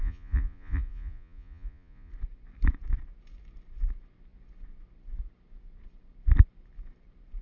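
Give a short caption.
Footsteps crunching through dry leaf litter and brushing twigs.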